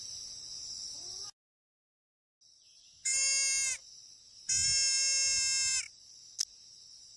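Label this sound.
porcupine, elk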